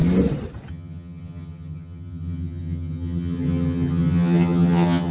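4x4 SUV engine revving hard under load as it tries to climb a steep dirt-and-rock ledge with its wheels kicking up dust. Its pitch rises briefly at first, falls off about half a second in, then climbs again in a longer rev from about two and a half seconds in before dropping near the end.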